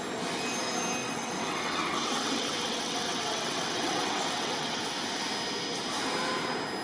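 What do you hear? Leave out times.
Steady, loud rushing machine noise of an automated warehouse, where a robot arm is handling cardboard cases.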